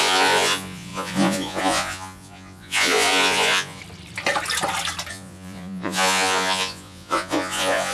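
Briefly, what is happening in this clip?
Water pouring into a plastic bucket as it fills.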